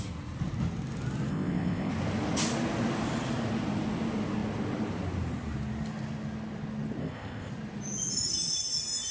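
Garbage truck engine running as the truck pulls away, a low drone whose pitch rises and then holds steady. Near the end come high-pitched brake squeals as the truck slows.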